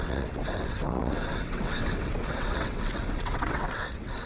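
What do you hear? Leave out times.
Mountain bike riding down a wet, muddy enduro trail.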